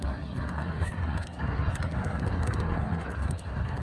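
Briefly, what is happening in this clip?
Steady road noise inside a moving coach: a continuous low rumble of engine and tyres at speed, with faint scattered clicks over it.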